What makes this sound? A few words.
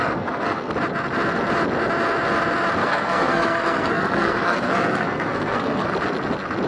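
wind noise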